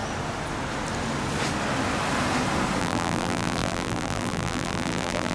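Steady road traffic noise: a continuous hum of vehicles with no sudden events.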